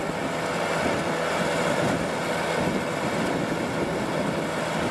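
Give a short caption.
Land Rover Series pickup's engine running at a steady speed to drive its front-mounted capstan winch, which is hauling in a beach-seine net rope.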